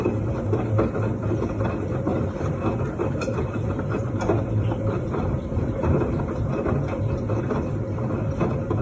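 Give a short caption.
LG F1289TD direct-drive front-loading washing machine running, its drum turning a load of wet laundry in sudsy water. A steady low hum with one constant pitched note sits under light churning and small clicks.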